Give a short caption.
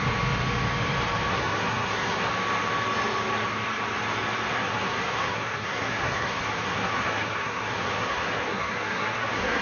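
TRAK TRL 1745P lathe running with a steady low hum and a thin high whine.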